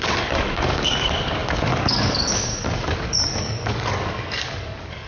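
A basketball being dribbled on a hardwood gym floor, with players' sneakers squeaking in several short, high-pitched chirps and footsteps thudding on the boards.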